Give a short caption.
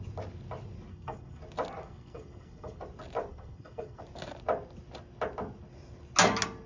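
Scattered light clicks and several louder knocks of hands and small self-tapping screws working against the sheet-metal roll pan where it meets the truck's body panel.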